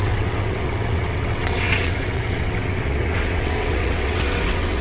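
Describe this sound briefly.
Diesel engines of construction machinery running, in three stretches split by sudden cuts. First a skid steer loader's engine runs steadily.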